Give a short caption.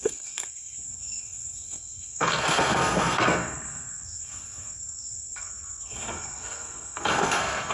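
Steady high-pitched chorus of insects in the field.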